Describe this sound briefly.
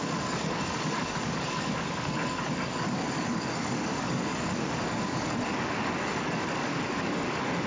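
Steady din of an ammunition plant's production floor: many machines running at once in a dense, rapid clatter, with a faint steady whine running through it.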